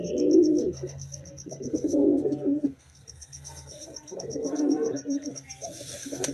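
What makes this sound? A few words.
pigeon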